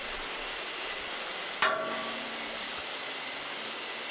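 A steady rushing noise, with one sharp clank about two seconds in that rings briefly.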